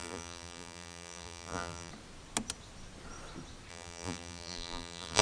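A few sharp metallic clicks as a retaining clip is pried off the lower end of a tractor's throttle cable linkage: two in quick succession about two and a half seconds in and another near the end, over a low outdoor background.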